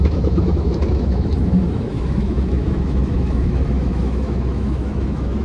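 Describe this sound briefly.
Tunnel car wash heard from inside the car: Belanger wash brushes and cloth strips slapping and scrubbing over the glass and body, with spraying water and a deep steady rumble.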